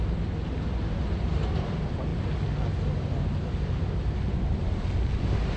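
Wind rumbling on the microphone over the steady drone of boat engines, from motorboats and a diesel waterbus passing close below.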